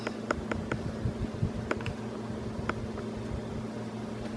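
Small dog mouthing and snuffling right at the microphone: scattered light clicks and rustles over a steady low hum.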